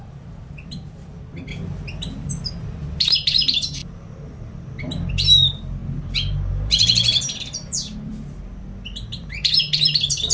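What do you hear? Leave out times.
Caged European goldfinch of the small parva race singing: phrases of fast twittering and trilled notes.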